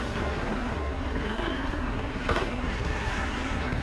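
Motorcycle engine running steadily at low speed as the bike rolls off, with a short click about two and a half seconds in.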